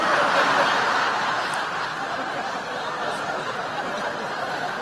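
Crowd laughter, breaking out suddenly, loudest in the first second, then carrying on steadily.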